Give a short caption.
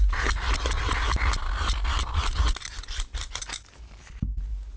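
Raw sweet potato being peeled: rapid, continuous scraping strokes of a blade across the skin, close to the microphone.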